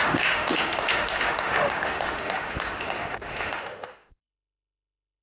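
Audience applauding. The claps thin out and fade over about four seconds, then the recording cuts off suddenly into silence.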